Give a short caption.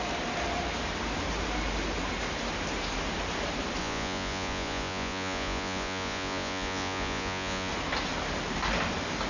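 Steady rain falling.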